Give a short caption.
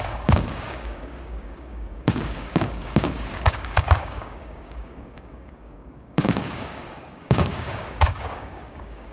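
Aerial firework shells bursting overhead: a rapid, irregular series of sharp bangs, many in quick pairs and clusters, each trailing off in a rolling echo.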